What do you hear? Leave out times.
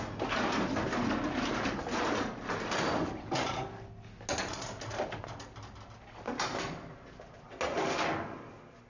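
Kitchen clatter: stainless-steel cabinet doors and drawers opened and shut, and metal pans and utensils knocked about and set down. It comes as a string of separate knocks and scrapes.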